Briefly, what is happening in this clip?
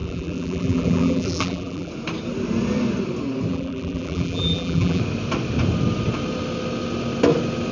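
Diesel engine of a side-loading garbage truck running as it creeps along the street and pulls up.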